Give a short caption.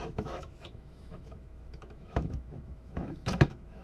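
Metal hive tool scraping and twisting along the seam of a two-piece plastic Apimaye Pro beehive frame, with sharp plastic clicks and snaps at scattered moments as the snapped-together halves pop apart.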